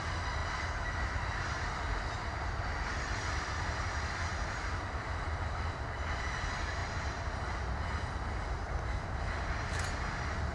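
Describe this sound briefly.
Freight train rolling slowly with a low rumble and a steady high-pitched squeal from the wheels on curved track.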